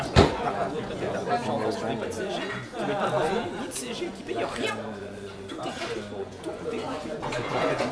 Paris, France - Paris restaurant
Into a Paris restaurant, hubbub of the clients and two people talking about the actual french political problems.